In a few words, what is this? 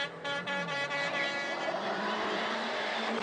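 rally car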